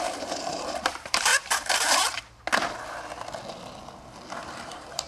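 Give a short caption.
Skateboard wheels rolling over paving slabs.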